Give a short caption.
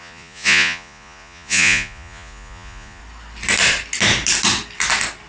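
Plastic toy train set cracking and snapping under high heels.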